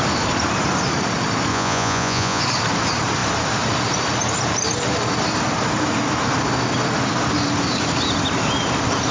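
Steady outdoor background noise with faint high bird chirps now and then, a few of them about halfway through and again later.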